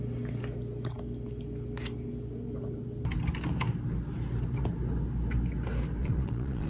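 Low steady room hum with scattered light clicks and taps. From about halfway, a stylus tapping and sliding on an iPad's glass screen as she writes.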